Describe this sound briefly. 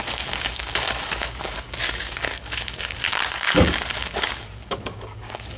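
Plastic bubble wrap crinkling and crackling as it is cut open with scissors and pulled off a plastic cover.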